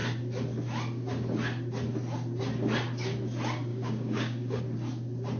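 Motorized treadmill running with a steady motor hum, and footsteps landing on the moving belt about twice a second.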